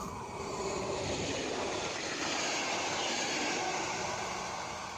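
A train passing along the line, its rolling noise swelling to a peak about halfway through and then fading.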